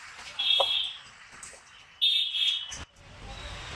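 A steel bowl squeaking twice, short and high-pitched, as it is pushed and turned against the counter while a paratha filling is mixed in it by hand. A sharp click about three seconds in, then a low rumble of street noise.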